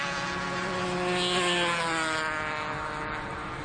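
Yamaha TZR 125 two-stroke race motorcycles passing at speed. The engine note swells to its loudest about one and a half seconds in, then drops in pitch and fades as they go by.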